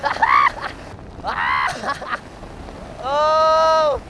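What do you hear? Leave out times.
A person whooping and yelling wordless high "ooh" calls.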